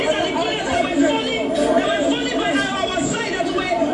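Speech: a person talking over the chatter of other voices.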